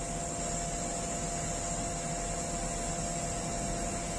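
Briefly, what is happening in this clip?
XCMG QY25K5A truck crane running: a steady machine drone with a constant whine, unchanging throughout.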